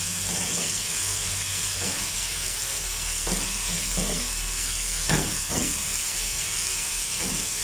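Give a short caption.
Sliced liver with peppers and sausage with onion sizzling in frying pans.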